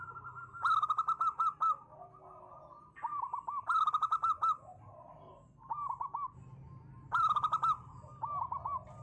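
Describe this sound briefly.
Several zebra doves (perkutut) cooing over one another.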